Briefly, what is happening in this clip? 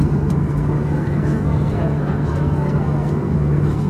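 Cabin noise of a Boeing 737 taxiing, heard from inside.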